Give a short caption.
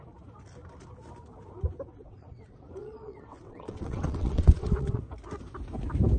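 Hens clucking softly as they crowd a feed bowl, short low calls throughout.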